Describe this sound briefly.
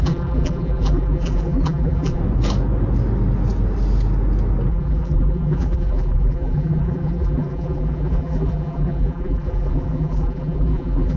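Steady low rumble of a car driving along a mountain road, engine and tyre noise.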